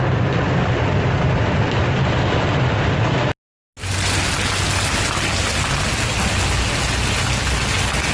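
Heavy rain falling steadily, heard first from inside a moving car, drumming on the roof and windshield over a low, steady hum. It breaks off in a brief silence about three and a half seconds in, then heavy rain is heard again pouring onto a street and pavement.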